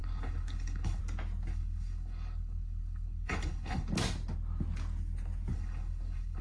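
Light footsteps and handling knocks inside an RV over a steady low hum, with one sharp click from the wooden interior door about four seconds in.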